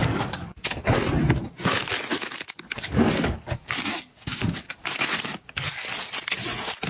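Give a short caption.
Plastic-wrapped packs of facial tissue crinkling and rustling as they are handled and pushed into a drawer, with soft knocks and scrapes against its sides.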